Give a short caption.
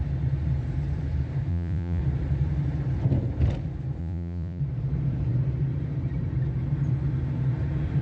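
Steady low rumble of a moving car's engine and tyres on the road.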